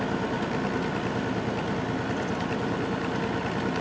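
Semi truck's diesel engine running steadily under load as it pulls up a grade, heard from inside the cab along with road noise.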